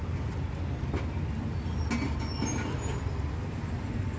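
Street traffic rumbling steadily, with motorbikes and other vehicles going by, plus a few light clicks.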